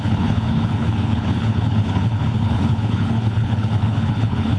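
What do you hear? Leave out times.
Grumman Ag Cat's Garrett TPE331-6 turboprop engine and propeller droning steadily at working power, heard inside the cockpit. A deep, steady hum dominates: the uncomfortable resonance this airplane produces.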